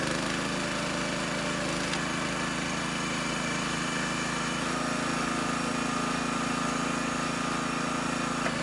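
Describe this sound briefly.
Split-Fire 2265 hydraulic log splitter's small gas engine running steadily while rounds are split.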